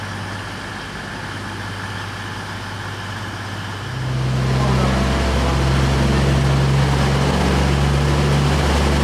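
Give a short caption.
CrossCountry Voyager diesel multiple unit.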